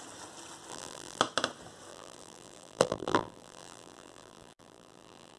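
A pan of chicory and egg simmering under a glass lid with a steady sizzle, and cookware clinking twice.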